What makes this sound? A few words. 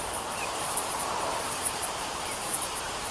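insect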